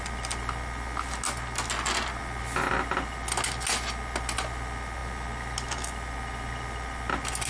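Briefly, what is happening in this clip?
Irregular small clicks and taps of metal standoffs and tiny screws against a clear acrylic case panel as they are fitted by hand, over a steady low hum.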